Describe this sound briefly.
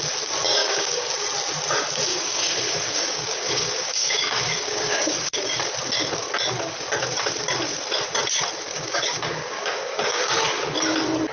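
A steel spoon stirs and tosses idiyappam with vegetables in a stainless steel kadai over the flame. There is a steady frying sizzle, with scattered clicks and scrapes where the spoon strikes the pan.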